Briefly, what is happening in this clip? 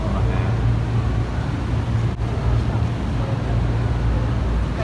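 Steady low hum and rushing wash of water circulating through a large aquarium tank, with its pump machinery running.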